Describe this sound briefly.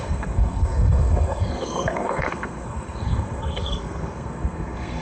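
Small balls of a tabletop mini pool table clicking as a cat paws at them.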